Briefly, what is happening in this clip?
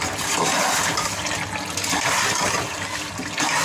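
Potato and aubergine pieces sizzling in ghee in an aluminium pot while a steel ladle stirs them.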